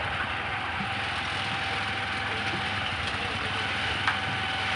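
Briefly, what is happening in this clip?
Portable drum concrete mixer's engine running steadily.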